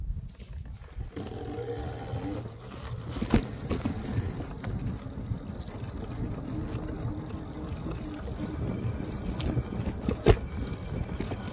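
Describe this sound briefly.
Electric bike riding off-road: a steady low rumble of wind and tyres on rough ground, with sharp knocks and rattles from the bike over bumps.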